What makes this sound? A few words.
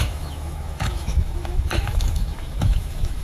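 stone knocking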